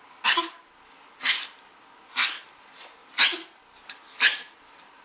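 Short, sharp snorts from a dog, five of them about a second apart.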